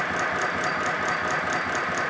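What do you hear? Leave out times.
A 5-inch gauge live-steam model of the 'Lion' locomotive running on the bench with its wheels turning.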